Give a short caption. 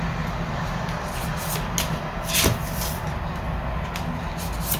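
A tarot deck being handled: cards shuffled and slid off the deck onto a table, a scatter of short flicks and snaps at irregular intervals over a faint low hum.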